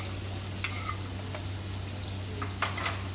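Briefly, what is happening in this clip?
A spoon stirring chicken in a karahi, with scattered clicks and scrapes against the pan over a faint sizzle.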